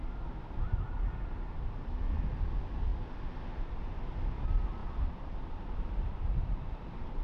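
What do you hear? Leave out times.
Strong wind buffeting the microphone in gusts, a loud uneven low rumble, with faint high tones gliding up and down now and then.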